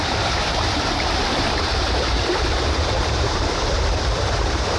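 Shallow creek running over a rocky riffle: a steady rushing of water.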